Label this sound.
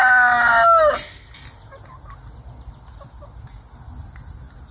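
chicken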